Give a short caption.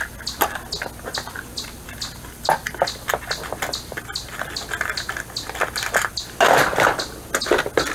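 Plastic tackle-box trays and small metal lures being handled: scattered clicks, taps and light rattles.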